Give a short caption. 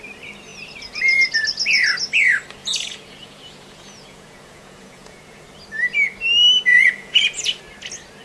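Several songbirds singing in bouts of varied, quick whistled phrases.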